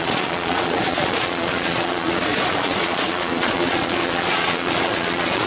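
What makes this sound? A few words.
water spray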